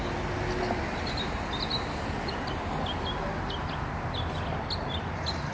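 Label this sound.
bird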